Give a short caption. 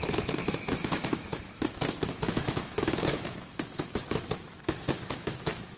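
Fireworks display: rapid strings of sharp cracks and pops.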